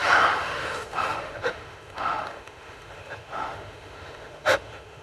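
A person's heavy, ragged breaths, one after another and growing fainter, with a single sharp click nearly four and a half seconds in.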